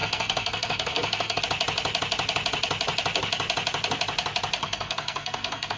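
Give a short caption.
Jensen 35 toy steam engine running on live steam with a fast, even beat, driving a Jensen #100 workshop set of belt-driven machine models.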